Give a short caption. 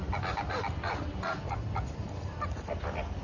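A flock of flamingos calling.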